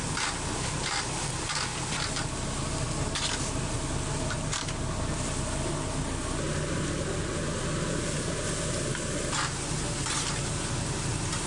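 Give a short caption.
Marinated chicken pieces sizzling over open flames on a grill grate, with metal spatulas scraping and clicking on the grate as the meat is turned, over a steady low rumble.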